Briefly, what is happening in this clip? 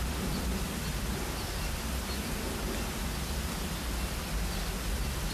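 Steady outdoor background hiss.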